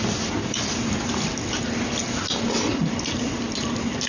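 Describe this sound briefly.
Wet, sticky clicks and squelches of fingers mixing rice with curry on a metal plate, mixed with chewing and lip smacks, coming irregularly throughout.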